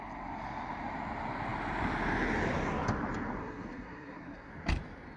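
A road vehicle passing by: its noise swells to a peak about halfway through, then fades. A single sharp click near the end.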